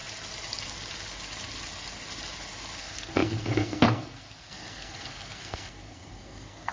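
Tempering of onions and curry leaves sizzling in hot oil in a metal kadai as ground garlic-chilli chutney paste is added. A steel ladle scrapes and clatters against the pan a few times about three to four seconds in, after which the sizzling is quieter.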